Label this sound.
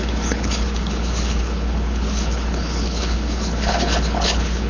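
marker pen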